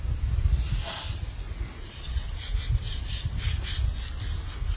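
A metal spoon scraping and stirring in a wooden bowl of broth: short, quick strokes about five a second, starting about two seconds in, over a low rumble.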